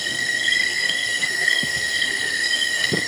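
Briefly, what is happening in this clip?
Night-time forest insect chorus.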